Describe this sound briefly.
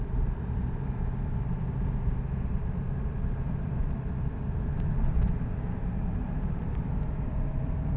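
2002 McCoy Miller Type II van ambulance driving: steady engine and road noise, the engine note shifting up and down a little.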